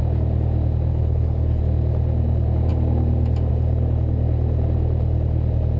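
Cessna 172's piston engine and propeller running steadily at low power, heard inside the cabin, before the takeoff roll.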